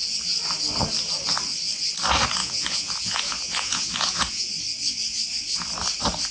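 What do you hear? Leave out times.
A steady high-pitched insect chorus, with scattered short clicks and scrapes from a tyre-repair awl being worked in a puncture in the tyre tread.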